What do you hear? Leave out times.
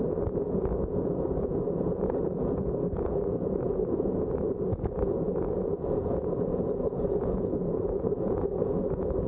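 Steady rush of wind on the microphone of a camera riding on a road bike at racing speed, over a low rumble of tyres on pavement, with a few small clicks.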